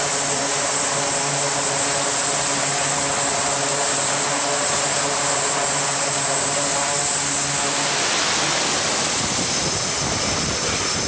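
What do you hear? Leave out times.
E-2C Hawkeye's twin turboprop engines running with propellers turning. A steady roar and high turbine whistle carry throughout.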